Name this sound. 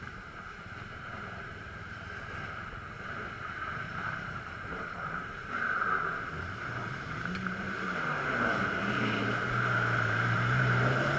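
jeep engine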